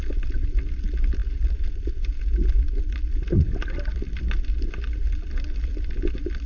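Underwater sound at a submerged camera: steady water rushing and bubbling with a heavy low rumble and many sharp clicks and crackles throughout.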